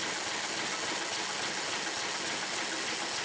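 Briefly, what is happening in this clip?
International Harvester McCormick-Deering 1.5 hp Model M single-cylinder engine running steadily under its throttle governor, while the magneto is turned to advance and retard the spark and set the ignition timing.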